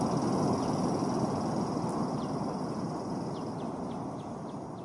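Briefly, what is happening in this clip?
Outdoor ambience.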